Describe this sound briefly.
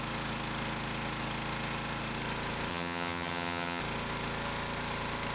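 Gasoline engine running steadily, driving a Windtura 750 generator through a pulley while it charges a 24-volt battery bank. The pitch shifts in several small steps as the speed is raised, taking the generator from about 570 to 680 rpm and the charging current from about 24 to 31 amps.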